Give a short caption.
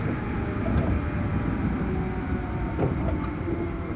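Running sound of a JR Kyushu 103 series 1500-subseries electric train heard from inside motor car Moha 102-1510: the traction motor and gear whine falls slowly in pitch as the train slows, over a steady rumble of wheels on rail with scattered clicks.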